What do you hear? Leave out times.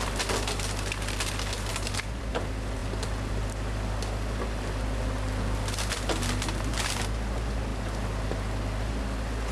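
A mini excavator's engine runs steadily while its bucket tears sticks and branches out of a beaver dam, with bouts of wood cracking and snapping.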